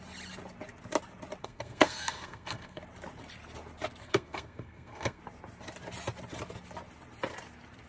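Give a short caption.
A cardboard shipping box being opened by hand: packing tape and flaps pulled apart, with sharp clicks, scrapes and cardboard creaks.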